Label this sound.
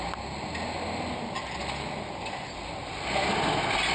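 garbage truck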